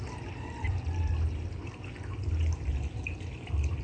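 Aeration bubbling and trickling in the water of a goldfish egg tub, fed by an air line, with a low rumble coming and going underneath.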